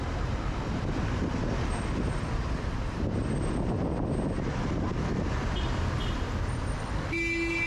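City street traffic: a steady wash of passing vehicles. About seven seconds in, a vehicle horn sounds one long, steady note.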